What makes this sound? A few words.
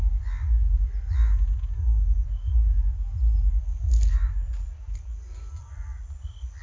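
bird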